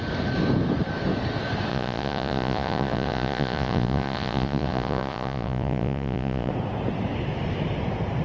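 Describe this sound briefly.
Jet engines of a departing Boeing 787-8 at takeoff power.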